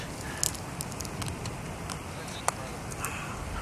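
Steady low rumble of wind and the distant roar of a violent tornado, with a few faint clicks and faint voices in the background.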